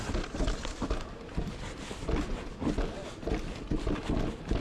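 Electric mountain bike descending a wet trail, rattling and clattering over the rough ground in a rapid, irregular run of knocks and thuds.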